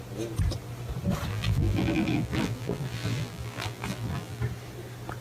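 Soft scuffs and a few light thumps of a puppy playing with a tennis ball on carpet, with a short low vocal sound about one and a half seconds in.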